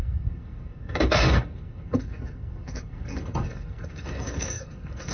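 Metal hand tools clinking and rattling as they are rummaged through in a canvas tool bag, a few separate clinks with one louder clatter about one and a half seconds in.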